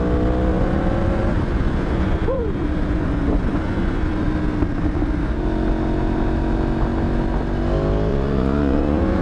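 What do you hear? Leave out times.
2015 Yamaha R1's crossplane inline-four with a Yoshimura exhaust, pulling through the gears.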